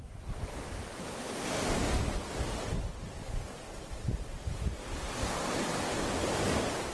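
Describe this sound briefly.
Small sea waves breaking and washing on the shore.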